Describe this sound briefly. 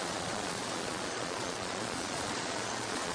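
Steady rushing of the Endert, a fast forest stream tumbling over rocks below a footbridge near its waterfall.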